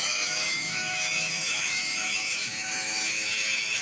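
Abrasive disc on a bench motor grinding a red plastic tail light lens held against it: a loud, high whine that rises slightly in pitch, cutting off sharply just before the end.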